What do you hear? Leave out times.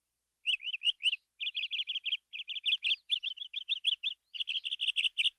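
High-pitched animal calls.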